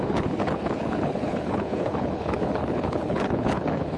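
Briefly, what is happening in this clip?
Wind rushing over the microphone, with frequent short crackles, over the running of a Honda PCX scooter and its tyres on the road while it is ridden at steady speed.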